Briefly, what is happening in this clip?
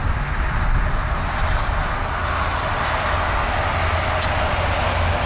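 Jet aircraft engines across an airfield: a steady rumble and hiss.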